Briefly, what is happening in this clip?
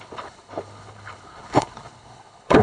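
Hammer blows on the cut-off seat-mount bolts under a Kenworth K100 cab floor, knocking them free.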